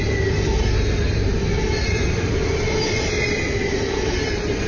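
Double-stack intermodal train's container well cars rolling past close by: a loud, steady rumble of steel wheels on rail.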